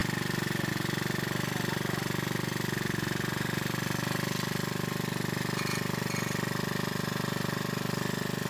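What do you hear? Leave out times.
Generator engine running steadily at a constant speed, with an even, rapid low beat.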